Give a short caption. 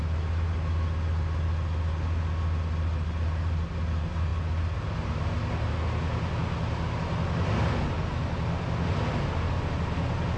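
1977 Ford LTD's V8 engine running steadily at low speed while the car is slowly backed up.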